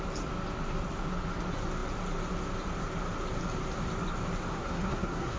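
Heavy rain pouring steadily, an even, unbroken hiss.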